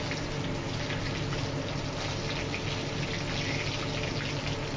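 Tempering of cumin seeds, bay leaves and dried red chillies frying in hot oil in a kadai: a steady sizzle with fine crackles.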